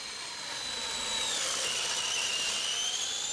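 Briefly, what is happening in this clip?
1/10 scale HPI drift RC car's motor whining as it is driven about, rising and falling in pitch with speed.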